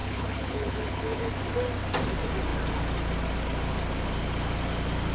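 A motor cruiser's engine running slowly with a steady low hum. A click comes about two seconds in, after which the hum shifts to a different, steadier tone.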